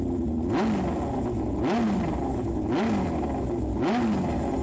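Air-cooled inline-four engine of the #19 Honda CB750F racer, blipped hard over and over, the revs rising sharply and dropping back about once a second.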